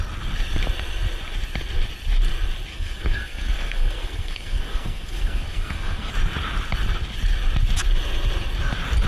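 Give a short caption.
Wind buffeting the on-board camera microphone and tyres rolling on asphalt as a bike rides over pump-track rollers and berms.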